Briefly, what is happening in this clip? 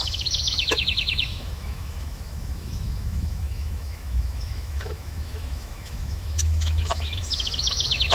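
A pressure washer's motor humming steadily.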